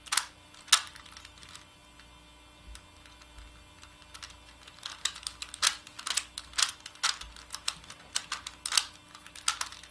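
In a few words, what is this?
twisty puzzle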